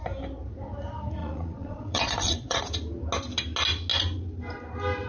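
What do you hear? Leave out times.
Kitchen utensils clinking and knocking against dishes in irregular strikes, some leaving a short ring.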